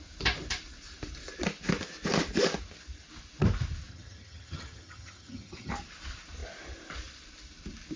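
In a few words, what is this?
coffee making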